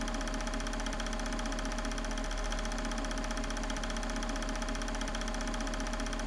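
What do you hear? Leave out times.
Film projector running steadily while home-movie footage plays, a continuous mechanical whir with a fast, even clatter.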